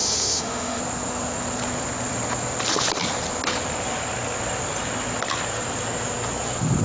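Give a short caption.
Sharp pops of a softball smacking into leather gloves.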